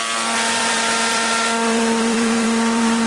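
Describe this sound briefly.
Spindle moulder running at speed, its motor and cutter head making a steady pitched tone.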